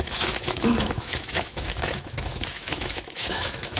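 Plastic packaging crinkling and rustling as it is handled, in a run of irregular crackles.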